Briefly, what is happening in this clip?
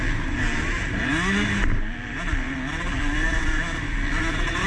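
KTM SX 150 two-stroke motocross bike engine racing, revving up and dropping off again and again as it is ridden hard, over a constant rush of noise.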